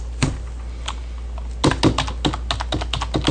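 Computer keyboard typing: a few scattered clicks, then a quick run of keystrokes in the second half as a search word is typed, over a steady low hum.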